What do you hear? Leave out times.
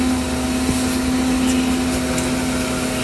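A steady mechanical hum with one low tone and a few fainter tones above it, plus faint strokes of a paintbrush on wood.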